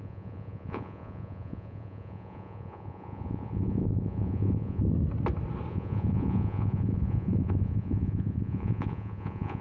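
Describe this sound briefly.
A steady engine-like hum runs throughout, with scattered sharp clicks.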